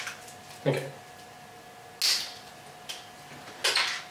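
Crinkles and sharp clicks of a peppermint candy cane being unwrapped from its plastic wrapper and handled, with one louder sharp snap about one and a half seconds in.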